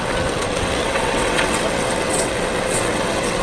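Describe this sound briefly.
Steady outdoor hum of distant city traffic, with a few faint high clicks and chirps.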